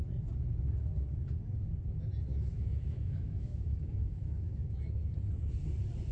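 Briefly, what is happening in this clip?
KTM Tebrau Shuttle train running at speed, heard from inside the carriage: a steady, loud low rumble from the train in motion.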